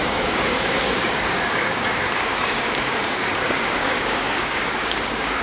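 Dolphins landing in the pool with a heavy splash right at the start, then steady applause from the audience.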